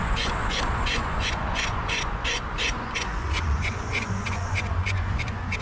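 Kitchen knife scraping the skin off a raw carrot in quick, even strokes, about three a second.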